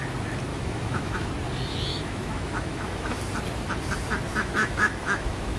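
A duck quacking in a run of short quacks, about four a second, building up from about three seconds in and loudest near the end of the run.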